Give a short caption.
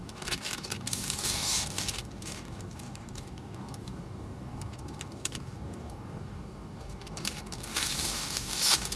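Steady hum of a car idling with its air conditioning running, heard inside the cabin.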